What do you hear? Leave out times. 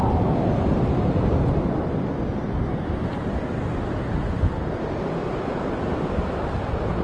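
Ocean surf breaking and washing up a sandy beach in a steady wash, with wind rumbling on the microphone.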